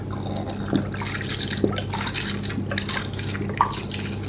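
Soy sauce trickling and dripping from an upturned bottle into a small measuring cup, faint. A sharp click near the end.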